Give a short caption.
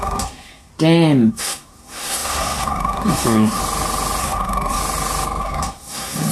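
Airbrush fed by a small compressor, running in two long bursts of hissing air with a steady hum.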